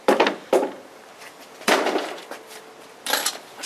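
A wooden log rammed down onto a wooden stereo speaker cabinet: three sharp knocks of wood on wood, the first two half a second apart and the third about a second later. A man's voice calls out near the end.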